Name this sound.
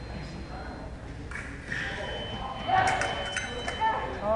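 fencing scoring machine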